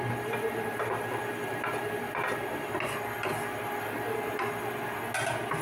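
Wooden spatula tapping and scraping against a non-stick frying pan while stirring minced garlic in a little olive oil: irregular clicks, the sharpest near the end, over a steady hiss.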